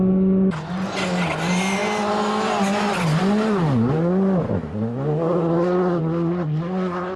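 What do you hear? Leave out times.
R5 rally cars, a Hyundai i20 R5 and a Ford Fiesta R5 among them, driven flat out on a gravel stage. Their turbocharged four-cylinder engines rev up and drop back again and again through gear changes and lifts, with gravel spraying from the tyres. Several passes are joined by abrupt cuts.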